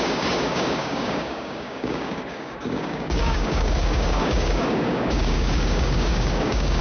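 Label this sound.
assault rifle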